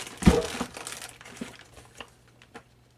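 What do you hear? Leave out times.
Plastic bag crinkling as a bagged propane hose is handled.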